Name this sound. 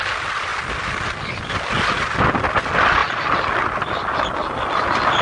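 wind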